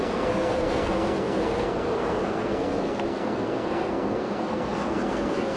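A pack of 410 winged sprint cars' methanol V8 engines running at racing speed on a dirt oval: a loud, steady, dense engine sound whose pitch wavers up and down as the cars go through the turns and along the straight.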